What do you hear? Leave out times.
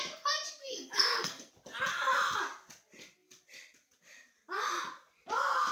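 Children's voices shouting and chattering in short bursts.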